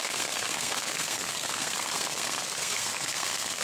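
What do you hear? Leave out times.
Hailstorm: hailstones falling thick and fast on leaves, moss and ground, a dense, steady hiss of countless small impacts.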